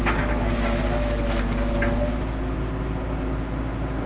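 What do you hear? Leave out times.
Hitachi long-reach excavator's diesel engine and hydraulics running steadily under load, heard from the operator's cab, as the long arm works the bucket through the river and lifts it out. A few short knocks.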